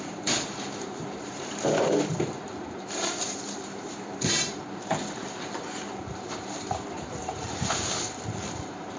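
Clear plastic packaging rustling and crinkling as hard plastic vacuum cleaner parts are handled in a cardboard box, with a few light knocks of the parts; the loudest crinkle is about one and a half seconds in and a sharp knock comes about four seconds in.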